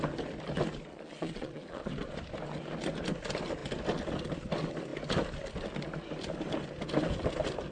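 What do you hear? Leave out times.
Mountain bike ridden over rocky singletrack: a steady clatter of tyres on rock and dirt, with many small knocks and rattles from the bike.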